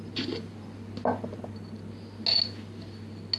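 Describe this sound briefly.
A metal spoon clinking and scraping inside a small glass jar of salt, in two runs of quick light taps with a bright ring, after a few single knocks.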